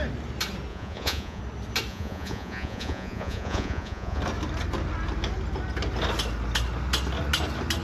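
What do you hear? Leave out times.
Construction-site noise: a low, steady rumble of heavy machinery runs throughout.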